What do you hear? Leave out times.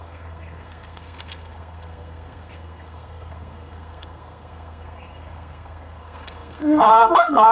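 Canada goose call blown by a hunter.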